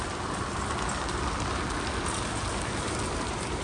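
Steady outdoor background noise: an even hiss with a low rumble underneath, and no distinct event.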